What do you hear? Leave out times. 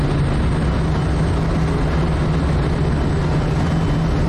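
Steady drone of a Quest Kodiak's turboprop engine and propeller on final approach, heard inside the cockpit, with a constant low hum under it.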